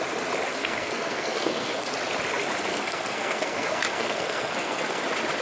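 Small mountain stream rushing steadily over rocks. A single short click sounds about four seconds in.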